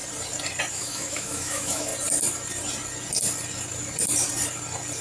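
A few faint computer mouse clicks about a second apart over near silence and a low steady hum.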